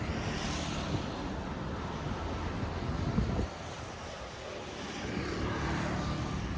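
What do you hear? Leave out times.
Street traffic: cars passing along the road one after another, each swelling and fading over a steady background hum.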